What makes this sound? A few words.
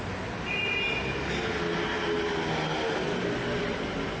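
traffic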